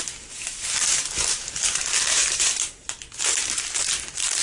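Small clear plastic bags of diamond-painting drills crinkling in irregular bursts as they are handled and sorted.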